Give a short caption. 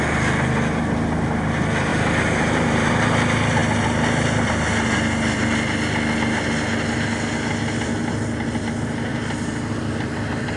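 Engine of a side-by-side utility vehicle carrying a weed-spray rig, running steadily as it drives across the pasture spraying.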